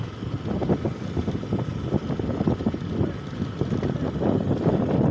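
Motor scooter ridden along a rough dirt track: engine and road noise with an uneven rumble, getting louder near the end.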